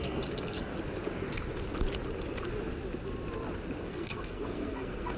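Steady wind and sea noise on the microphone, with a few small clicks and a sharper knock about one and a half seconds in.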